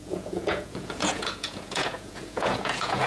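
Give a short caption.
Jack cables being handled and plugged into a Eurorack modular case.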